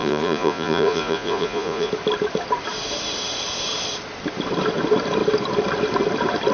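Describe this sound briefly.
A scuba diver breathing through a regulator underwater.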